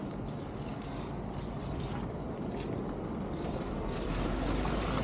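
Outdoor street ambience: a steady wash of noise over a low rumble, the rumble growing louder about four seconds in.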